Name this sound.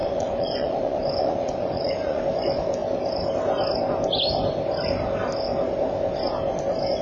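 insects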